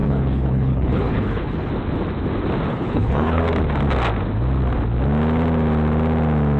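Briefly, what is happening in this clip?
Ford Econoline van's engine and exhaust, heard close to the tailpipe, revving up and easing off again and again as the van drives through soft sand, over a steady wash of tyre and road noise.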